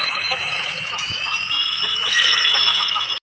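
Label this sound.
train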